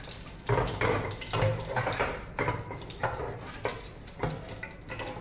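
Metal slotted spoon scraping and clinking against an aluminium karahi in irregular strokes as fried onions are scooped out of the hot oil, with faint sizzling underneath.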